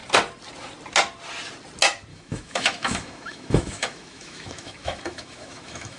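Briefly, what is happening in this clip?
Plastic hard-drive caddy being handled and pressed into a desktop PC's metal chassis, with cables being handled: irregular clicks and knocks, a few of them louder.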